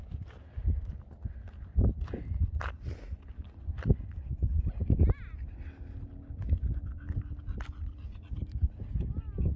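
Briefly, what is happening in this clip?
Footsteps crunching irregularly on a gravel trail as people walk, with dogs alongside.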